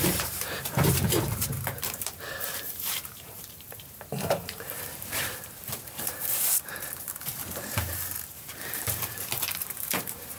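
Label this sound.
footsteps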